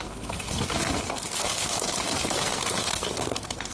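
Thin clear plastic bag being crumpled and handled, a dense crackling rustle.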